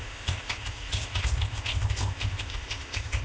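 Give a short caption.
Computer keyboard typing: a run of faint, irregularly spaced key clicks over a low, steady hum.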